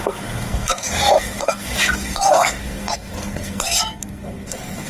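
Metal spatula scraping and clinking against a metal kadai and a steel plate as cooked greens are scooped out and served. About seven sharp clinks, roughly one every two-thirds of a second, with short scrapes in between.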